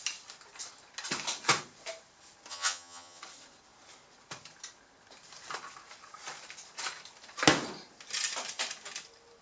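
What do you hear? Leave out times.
Irregular clicks, taps and knocks of plastic laptop casing parts and a screwdriver being handled as a Dell Inspiron 1545 is taken apart, with a few sharper knocks in among lighter clatter.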